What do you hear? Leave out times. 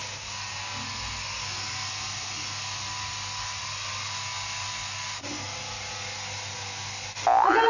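Braun face epilator's small motor running steadily with a high-pitched whine while its rotating head plucks facial hair; it starts abruptly.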